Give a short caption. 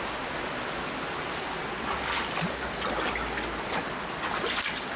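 Steady rush of a rocky mountain stream, with scattered short crunches and knocks of footsteps on gravel and rock.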